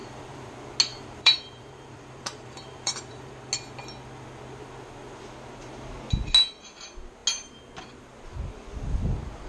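Kitchen utensils and dishes clinking: about a dozen sharp, ringing strikes, with a few dull thumps in the last few seconds.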